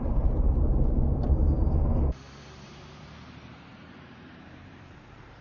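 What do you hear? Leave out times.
Car driving on a highway past lorries: a loud, low rumble of road and engine noise inside the cabin.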